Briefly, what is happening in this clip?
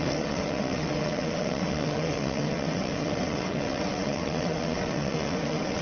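Steady mechanical drone of a kitchen exhaust fan running, with a constant low hum and an even rushing noise.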